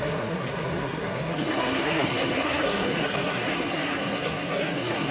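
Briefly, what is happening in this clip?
Steady mechanical running noise of machine-shop machinery.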